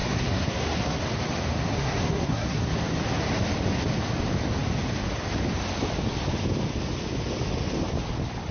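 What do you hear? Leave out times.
Lifted Ford F-250 turbo diesel pickup driving through deep floodwater: the engine's steady low drone under a loud rushing hiss of water spray thrown up by the tyres, with wind buffeting the microphone.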